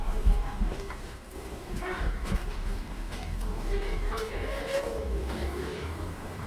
Schiltigheim, France - Le gymnase pendant le cours de sport
Recorded by the children of Mermoz School in Strasbourg, using a parabolic reflector and Zoom H1 recorder, they went spying on the gym session, during the afterschool program.